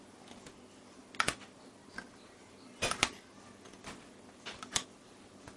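A few light clinks and taps of a metal ladle against a glass mixing bowl and a metal muffin tin while batter is ladled, over near silence; the loudest is a short cluster about three seconds in.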